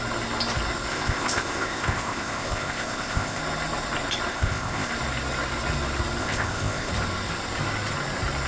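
A steady low hum of kitchen room tone while a pan heats on the stove, with a few light clicks of metal tongs against a glass bowl.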